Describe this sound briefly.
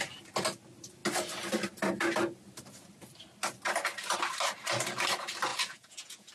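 Skincare bottles and jars being lifted off glass cabinet shelves and set down: a run of irregular clicks and knocks.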